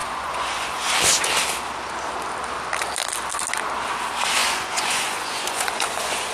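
Young oyster mushrooms being pulled and broken off a rotting log by hand: a run of crisp snaps and crackles, the sharpest cluster about two and a half seconds in.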